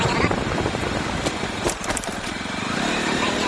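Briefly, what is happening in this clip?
Motorcycle engine running while riding.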